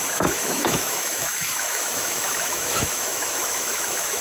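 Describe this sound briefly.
Gear being unpacked from a backpack: fabric rustling and scattered knocks as items are set down on river pebbles, over the steady rush of a stream.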